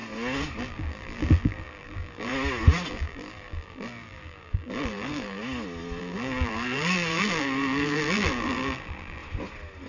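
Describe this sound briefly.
2005 Yamaha YZ125's 125 cc single-cylinder two-stroke engine, heard on board while riding a trail, revving up and down again and again as the throttle is worked. Sharp knocks break in at times.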